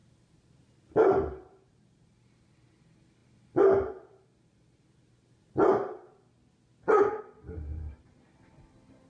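A young Bernese Mountain Dog barks four times in short, sharp single barks spaced a couple of seconds apart, then makes a softer, lower sound just after the last bark.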